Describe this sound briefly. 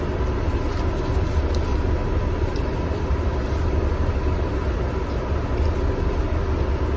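Steady low rumble of a car's cabin, with the engine and ventilation running, and a few faint clicks over it.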